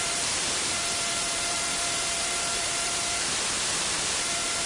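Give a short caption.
Loud, steady static hiss filling the audio track in place of the talk, with a thin buzzing tone that cuts in and out at irregular intervals about a dozen times.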